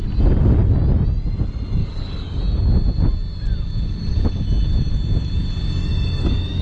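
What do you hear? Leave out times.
Electric fishing reel's motor whining steadily as it winds in line.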